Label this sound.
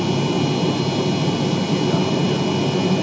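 jet engine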